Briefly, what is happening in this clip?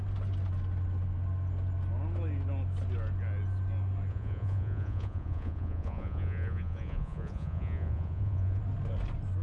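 Caterpillar D10T bulldozer heard from inside its cab.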